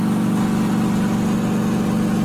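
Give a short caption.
Light helicopter's engine and rotors running in flight, heard from inside the cabin as a loud, steady drone.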